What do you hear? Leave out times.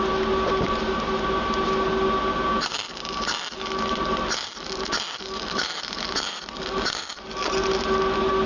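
MIG welder welding a steel motorbike chain, a crackling, spattering arc with a faint steady whine.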